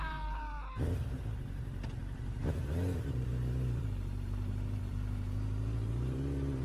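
Motorcycle engine idling, blipped once about three seconds in, then revving up slowly near the end. A brief wavering high tone comes before the engine, which cuts in about a second in.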